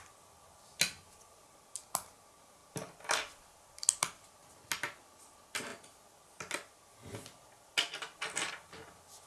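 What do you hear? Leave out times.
Hard plastic K'nex connectors and rods clicking as they are snapped together and set down on a wooden table: irregular sharp clicks.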